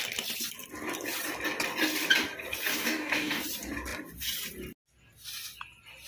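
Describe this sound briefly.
A short-handled broom with soft blue bristles swishing over a rough concrete floor in uneven runs of strokes, with short pauses between them.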